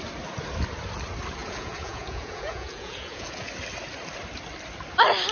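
River water rushing steadily around boulders in a fast, swollen current, with wind buffeting the microphone now and then. A person's voice calls out briefly near the end.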